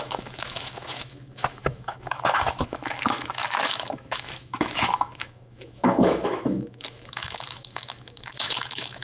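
Cardboard hockey card box torn open and its foil card packs handled: irregular bursts of tearing, crinkling wrappers and light clicks and taps.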